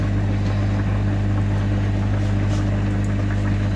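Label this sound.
hum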